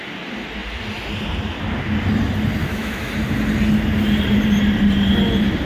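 A passing vehicle: a steady low rumble with a humming tone that swells louder over the last few seconds as it comes closer.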